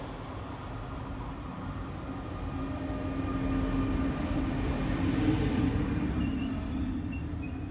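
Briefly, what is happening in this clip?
A long freight train of covered coil wagons passes close by on the station track.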